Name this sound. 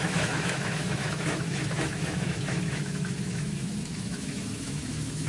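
deep fryer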